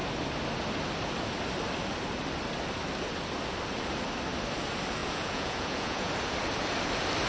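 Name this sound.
waves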